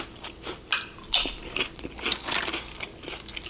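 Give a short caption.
Close-miked chewing of potato chips: a run of sharp, irregular crunches.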